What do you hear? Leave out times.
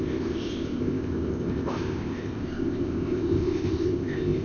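Steady mechanical hum over a low rumble.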